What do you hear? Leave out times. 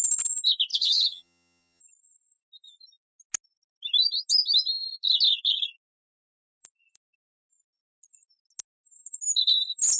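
European robin singing.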